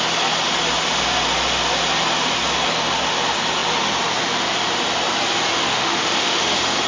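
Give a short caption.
Steady rushing noise from the cooling fans on an open overclocking test bench, with a faint steady hum, unchanging throughout.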